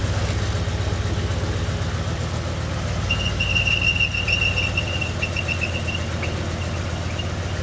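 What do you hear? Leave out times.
Cadillac HT4100 4.1-litre V8 of a 1984 Fleetwood limousine revving hard in a burnout, the tires spinning and squealing on pavement.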